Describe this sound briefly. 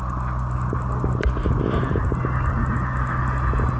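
A horse's hoofbeats on the arena's sand footing, a few soft thuds heard under a steady engine-like hum.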